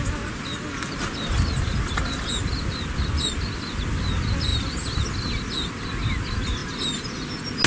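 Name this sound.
rifle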